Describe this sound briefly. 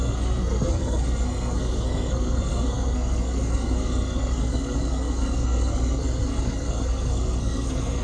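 Heavy diesel machinery engines running with a steady, unchanging low drone, with a couple of faint clicks.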